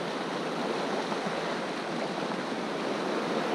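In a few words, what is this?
waves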